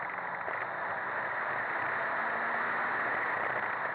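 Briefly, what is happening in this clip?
Fiat Punto HGT's 1.8-litre four-cylinder petrol engine running hard under acceleration, with a heavy rush of wind and road noise.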